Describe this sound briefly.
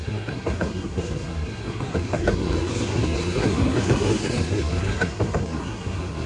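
Freight train tank cars rolling past close by.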